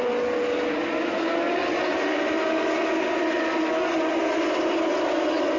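Racing motorcycle engines heard from the trackside: a loud, steady drone of several engine notes that slowly rise and fall as the bikes pass.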